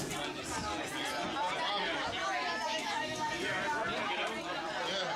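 Several people talking at once: overlapping chatter among a small group in a room.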